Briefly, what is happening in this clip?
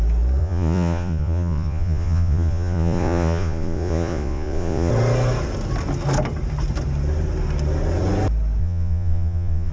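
Off-road Toyota 4x4's engine heard from inside the cabin, running under load on a trail and revving up and down several times as the driver works the throttle.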